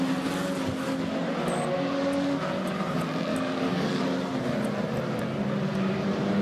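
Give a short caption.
Several stock car engines running together as a pack laps a shale oval, their pitch rising and falling with the throttle.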